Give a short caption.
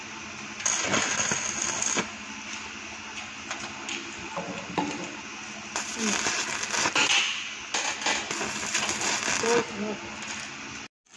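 Stick (arc) welding of steel slats onto a cot frame.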